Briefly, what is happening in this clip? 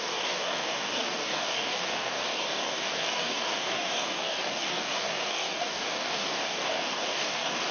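Steady rushing and splashing of a small cascading waterfall tumbling over rock ledges.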